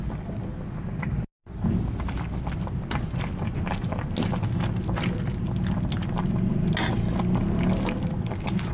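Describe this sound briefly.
Steel spatula stirring pechay and cabbage in a cooking pan: scattered clicks and scrapes of metal on the pan, with a few louder knocks, over a steady low background noise.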